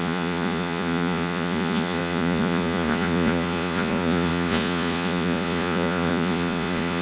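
Domestic cat purring while being stroked on a lap, over a steady low hum.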